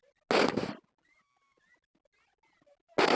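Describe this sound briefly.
Fireworks going off: five sharp bangs, each with a short fading tail.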